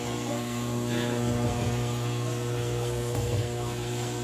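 Steady machinery hum from the ship's interior equipment, made of several steady tones held level throughout, with faint voices in the distance. A couple of short knocks come near the end.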